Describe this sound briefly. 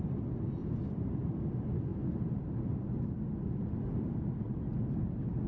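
Steady low rumble of airliner cabin noise inside an Airbus A380 in flight, from the engines and airflow, with a few faint clicks scattered through it.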